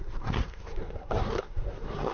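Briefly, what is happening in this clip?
Close-miked eating sounds: a person biting and chewing pieces of crumb-coated green sponge cake, a dense run of small crunches and clicks.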